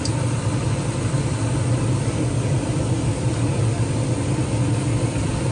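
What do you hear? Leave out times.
Gas furnace firing, its burners and draft inducer blower making a steady, pretty loud rumble; the burners are over-fired.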